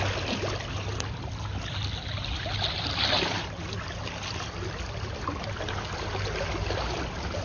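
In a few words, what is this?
river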